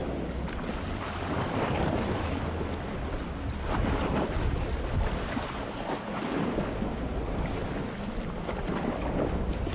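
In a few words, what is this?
ocean waves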